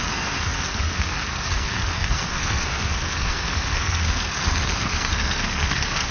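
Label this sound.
rain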